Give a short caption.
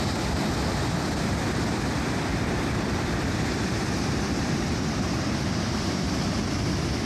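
Ocean surf breaking and washing up a beach, a steady unbroken rush of waves.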